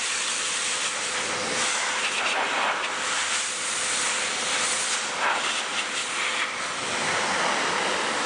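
Steam cleaner nozzle blasting a continuous jet of steam into a car's front grille and fog-light surround: a loud, steady hiss that swells and eases as the nozzle moves. It fades away near the end.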